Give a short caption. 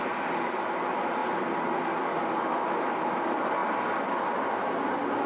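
Road traffic.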